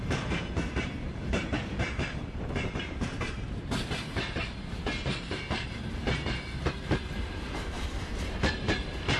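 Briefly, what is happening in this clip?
VL80T electric locomotive approaching and passing with a freight train, a steady hum and rumble growing louder.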